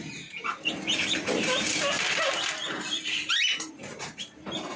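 Indian ringneck parakeets in a wire-mesh aviary: wings fluttering and rustling for a couple of seconds, with short calls, the loudest a brief bent squawk about three seconds in.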